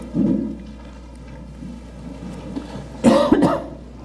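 A person coughing: a short, harsh run of coughs near the end, with a softer low sound about half a second in.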